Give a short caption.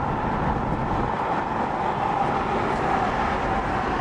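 Steady road and tyre noise with engine hum from a car driving at freeway speed, heard inside the car's cabin.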